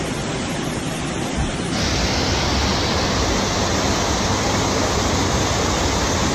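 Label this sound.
floodwater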